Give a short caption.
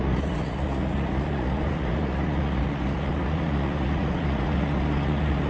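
Steady hum of an idling diesel truck engine, with a fixed low tone.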